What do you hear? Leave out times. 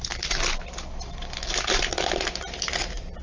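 A Panini Mosaic basketball card pack wrapper being torn open and crinkled by hand.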